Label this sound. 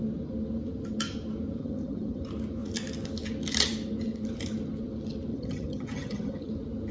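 rice cracker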